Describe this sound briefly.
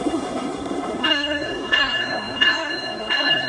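GE ES44AC diesel locomotives idling at a standstill.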